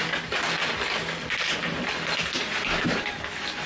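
Clear plastic bag of small metal fittings being handled: irregular rustling with light clinks and clicks of the screws and fittings inside.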